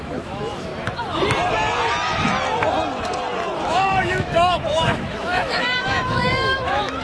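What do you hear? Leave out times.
Spectators near the microphone chattering, several voices overlapping and the words indistinct.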